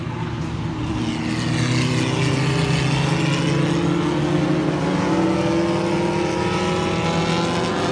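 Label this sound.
race car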